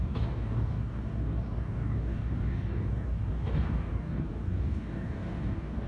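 Distant dredging work: the diesel engines of an excavator on a barge and a tugboat running as a steady low rumble, with two brief scraping sounds, about half a second and about four seconds in.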